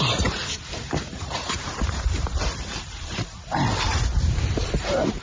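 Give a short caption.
A person climbing out of a tent: clothing and tent fabric rustling and the camera being handled close to the body, with low bumps. A few short sounds falling in pitch come through at intervals.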